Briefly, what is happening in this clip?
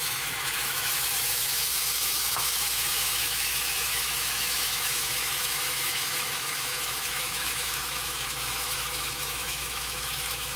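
Pork front-leg pieces sizzling and crackling in their rendered fat in a frying pan, with a low hum under them for the first part.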